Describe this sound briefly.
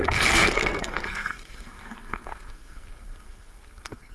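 Shallow surf washing over and around a camera sitting in the water's edge.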